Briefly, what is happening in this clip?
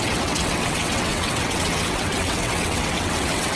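Steady rain falling on shallow standing water and marsh grass: an even patter of countless drops hitting the water surface.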